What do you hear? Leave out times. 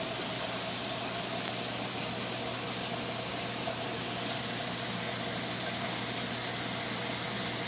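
Saltwater aquarium system running: a steady rush of circulating water with a constant low pump hum.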